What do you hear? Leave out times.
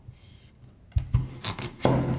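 Raw potato being peeled with a vegetable peeler, a quick run of scraping strokes.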